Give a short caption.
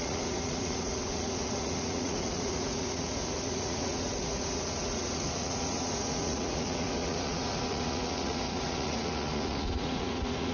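Machinery of a twin-screw PVC pipe extrusion line running: a steady hum with several held tones and a high hiss.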